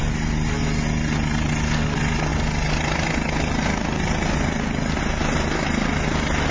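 Helicopter hovering at close range: steady rotor and turbine noise with a constant low hum.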